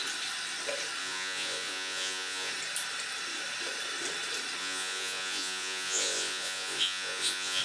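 Bathroom sink tap running steadily, water splashing into the basin and onto a kitten being washed, with small scattered splashes and drips.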